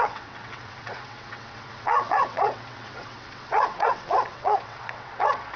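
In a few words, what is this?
dog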